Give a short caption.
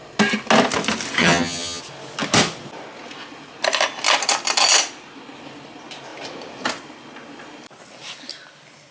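An oven door shutting with a sharp click.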